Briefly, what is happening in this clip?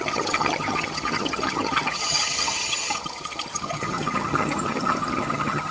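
Scuba diver breathing through a regulator underwater.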